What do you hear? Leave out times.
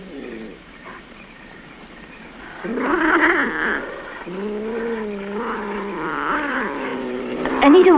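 Drawn-out, cat-like yowling in four long calls that waver in pitch.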